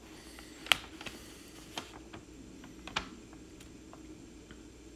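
Paper instruction manual being handled and unfolded: a few crisp paper clicks and rustles, the sharpest about a second in, with others near two and three seconds.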